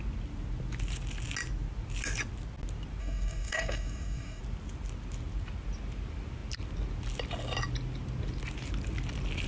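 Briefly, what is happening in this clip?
Close-up eating sounds: a person chewing and crunching food, with a few sharp clicks.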